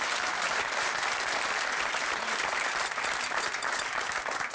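Studio audience applauding, many hands clapping together at a steady level.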